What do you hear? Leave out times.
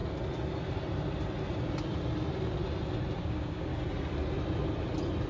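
Steady road and engine noise heard from inside a moving car's cabin, a continuous low rumble with a faint hum.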